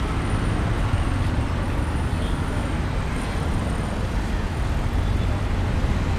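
Street traffic noise: a steady rumble of passing motor vehicles, among them three-wheeled auto-rickshaws (tuk-tuks).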